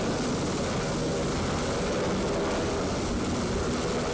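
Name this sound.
helicopter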